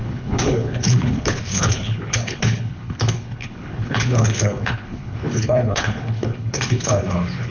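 Poker chips clicking together in irregular, rapid clicks as players handle and shuffle them, with faint voices underneath.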